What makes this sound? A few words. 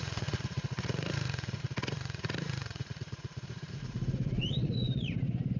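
motorcycle engine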